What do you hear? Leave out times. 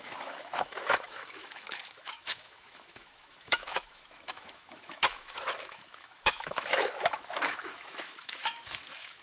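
Hand tools digging and cutting roots in a wet, stony streambed: many sharp knocks and scrapes on wood and stone, with splashing and sloshing water.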